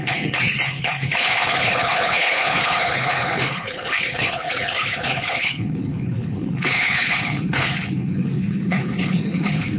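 Metal tools and engine parts clinking and tapping: a quick run of sharp clicks at first, then scattered knocks over a steady mechanical background noise.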